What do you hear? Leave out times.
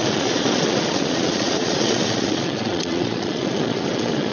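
Road bike riding along, heard from a handlebar-mounted microphone: wind rushing over the mic and tyres rolling on pavement make a steady rush.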